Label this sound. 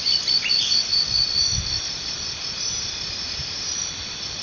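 insects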